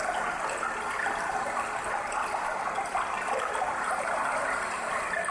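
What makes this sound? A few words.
water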